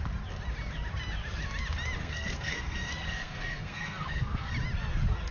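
A gull calling: a rapid series of short, sharp, repeated notes a couple of seconds long, over a steady low rumble.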